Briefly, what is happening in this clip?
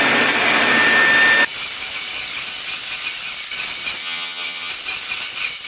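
CNC router spindle running with a steady high whine while its bit mills a foam block, with a continuous hissing cutting noise.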